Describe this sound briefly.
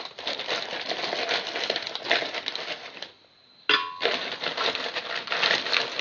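A plastic bag of ice crinkling and rustling as ice cubes are taken out and dropped into a glass blender jar, with sharp clinks of ice on glass. It comes in stretches with several short pauses between them.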